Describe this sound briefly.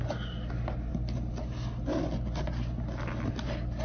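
A folding knife slitting and scraping at packing tape on a cardboard shipping box: faint scratching with a few small clicks and taps.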